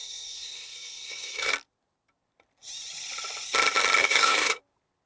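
Cordless drill-driver running in two short bursts, driving screws into a carbon foil fuselage. Each burst is a steady motor whine that gets louder near its end.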